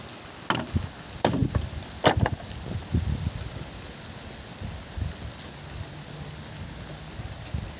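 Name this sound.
hammer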